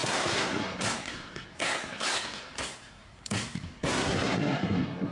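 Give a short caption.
Geisha Black Mamba L fireworks going off.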